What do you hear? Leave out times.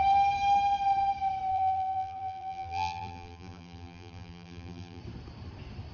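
Narrow-gauge steam locomotive whistle.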